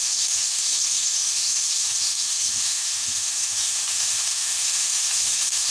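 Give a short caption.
Chopped onion and garlic sizzling steadily in hot oil in a wide metal pan.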